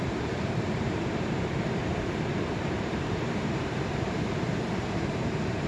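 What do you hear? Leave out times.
Ocean surf on an incoming tide: waves breaking and whitewater washing up the beach, a steady rushing noise without pause.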